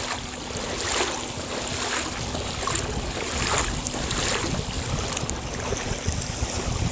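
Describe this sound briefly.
Lake water sloshing and slapping against the hull of a small moving boat, over a steady low hum.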